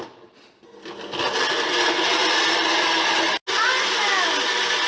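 Countertop blender motor switched on, spinning up about a second in and then running steadily while blending mango chunks, ice, sugar and water into juice. The sound drops out for an instant a little past halfway, then carries on.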